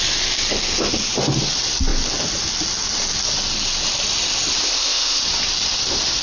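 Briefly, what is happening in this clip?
Pork chops sizzling steadily on a hot round grill pan, a constant frying hiss.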